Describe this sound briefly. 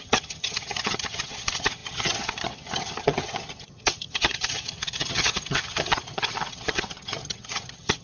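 Blocks of gym chalk crushed and crumbled between bare hands, a dense run of sharp crunches and crackles as the chunks break apart.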